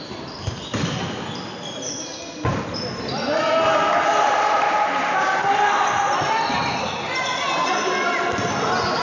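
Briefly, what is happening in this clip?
Basketball dribbled on a sports-hall court, a few sharp bounces echoing in a large gym.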